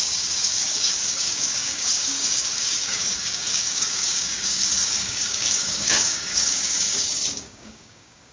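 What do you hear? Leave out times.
Water running hard from a tap in a steady hiss.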